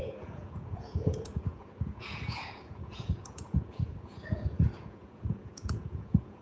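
Irregular light clicks and taps from a computer mouse and keyboard, a few every second.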